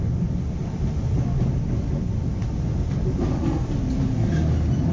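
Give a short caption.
On-board running noise of a 25T passenger coach: a steady low rumble of the wheels on the rails, with scattered clicks and knocks from the track.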